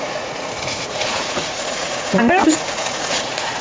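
Cubes of tofu sizzling in hot avocado oil in a frying pan preheated on high heat, a faint steady sizzle just after they go in.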